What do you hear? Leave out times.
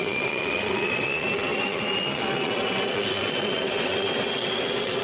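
Engines of a large three-engined radio-controlled Junkers Ju 52 model running as it comes in low and lands, with a high whine that climbs slowly and steadily in pitch throughout.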